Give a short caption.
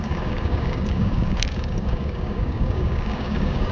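Wind buffeting the microphone of a camera on a moving bike, over a steady rough hiss of tyres rolling on worn tarmac.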